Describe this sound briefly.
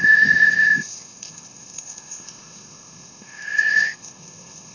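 Someone whistling.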